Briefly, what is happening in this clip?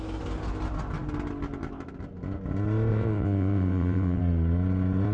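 Barkas B1000's three-cylinder two-stroke engine heard from inside the cab as the van drives off.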